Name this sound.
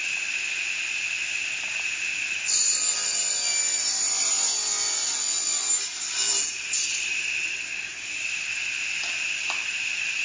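table saw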